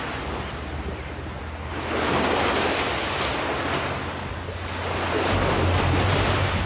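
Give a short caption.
Ocean surf.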